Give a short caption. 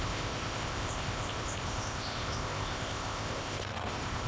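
Backyard outdoor ambience.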